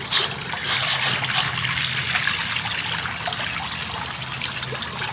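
Water poured from a glass jar into a stainless steel pan. It splashes loudly for the first couple of seconds, then settles into a steadier trickle that slowly gets quieter.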